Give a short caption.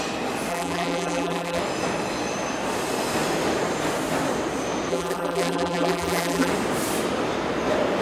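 An R142 subway train pulling out along the platform, with a steady rumble of steel wheels on rail, repeated clicks over the rail joints and thin wheel squeals coming and going.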